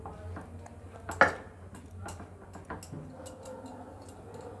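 Steel glass pressing and tapping on a plate while mashing boiled sweet potato: scattered light clicks and taps, with one louder knock about one and a half seconds in.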